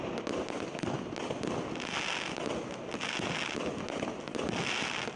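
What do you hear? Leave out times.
A 250-shot, 1-inch consumer fireworks cake firing.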